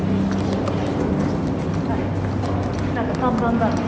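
Footsteps of a person walking on a hard floor in an echoing underground pedestrian tunnel, about two steps a second, over a steady low hum. A voice-like sound wavers up and down near the end.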